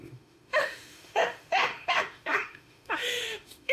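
Hearty laughter: five short, loud bursts about half a second apart, then a longer breathy one about three seconds in.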